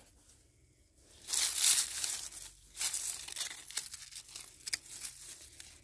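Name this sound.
watermelon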